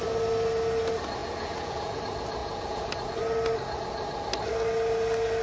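Radio-controlled truck's electric motor whining at one steady pitch in on-off spells: about a second near the start, a short burst around the middle, and a longer run near the end, with a few light clicks in between.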